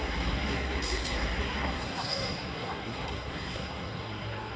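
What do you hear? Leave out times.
TRA DR2700 stainless-steel diesel railcar running away along the track, its engine drone and wheel rumble fading as it recedes.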